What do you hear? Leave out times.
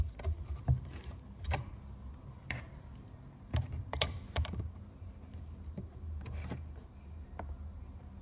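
Plastic parts of a Beurer humidifier being handled and fitted together during reassembly: scattered clicks and knocks with rubbing.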